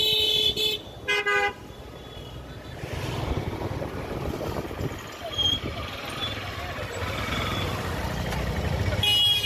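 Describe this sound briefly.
Busy city road traffic with vehicle horns.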